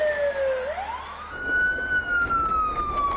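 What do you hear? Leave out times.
Police siren wailing.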